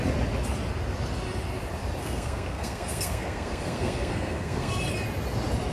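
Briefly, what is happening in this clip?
Norfolk Southern double-stack intermodal train's well cars rolling past: a steady, loud rumble of steel wheels on rail, with scattered clacks as the wheels cross rail joints.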